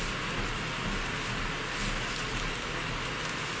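Hand knitting between counted stitches: a few soft clicks of the knitting needles and yarn rustling over a steady room hiss, with a low rumble through the first half or so.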